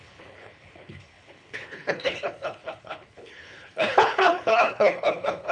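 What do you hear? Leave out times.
A few faint small clicks.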